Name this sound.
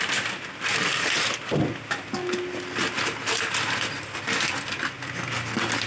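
plastic bag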